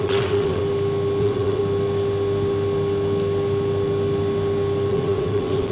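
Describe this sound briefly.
A steady hum holding one pitch over a lower, rougher hum, unchanging throughout, with a few faint scuffs and taps, likely hands and feet on the steel rack.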